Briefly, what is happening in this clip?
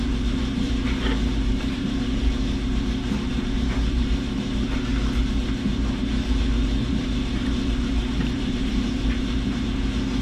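A steady low hum with a buzzy edge, like a small motor or electrical hum, with a few faint light ticks.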